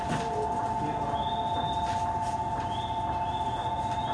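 Station platform departure bell ringing steadily, two fixed tones with a fast rattle, signalling that the train is about to leave.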